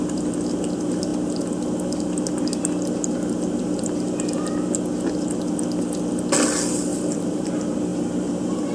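Automatic pet water fountain running: its pump hums steadily under trickling water, with faint small ticks of a kitten lapping. A brief rush of noise comes about six and a half seconds in.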